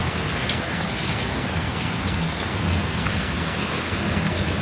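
Steady rain falling on rooftops and a wet concrete floor, an even rushing hiss with a few sharper ticks from single drops striking close by.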